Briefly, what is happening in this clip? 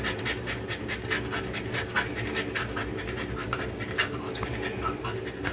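Cocker spaniel licking and nibbling at its own fur and leg, a rapid, irregular run of wet clicks and smacks, with panting breath. A steady low hum lies underneath.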